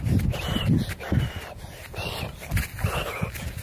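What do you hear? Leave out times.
Someone running hard across a grass yard while holding a phone: thudding footfalls, rumbling handling and wind noise on the microphone, and the runner's breath and short vocal sounds.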